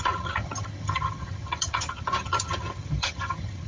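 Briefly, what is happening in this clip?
Irregular clicks, taps and knocks of painted R2-D2 droid parts being handled and fitted together by hand.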